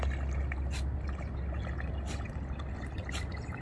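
Topwater fishing lure reeled fast across a pond's surface, churning the water faintly, with a few faint sharp ticks over a steady low rumble.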